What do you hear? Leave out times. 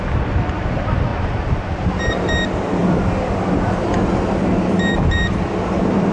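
Homemade ice-bucket cooler's microwave-oven fan motor running with a steady low hum.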